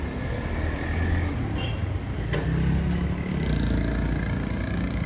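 A Hyundai sedan and then motorcycles driving past close by, their engines and tyres making a steady traffic noise, with two sharp clicks a little after halfway. The sound cuts off suddenly near the end.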